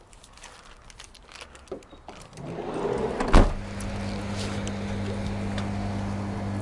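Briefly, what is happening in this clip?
Clatter and sharp knocks of tools and parts being handled in a plastic toolbox in a van.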